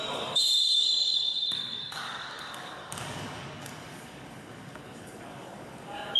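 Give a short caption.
Indoor basketball game: sneakers squeaking on the wooden court and a ball bouncing.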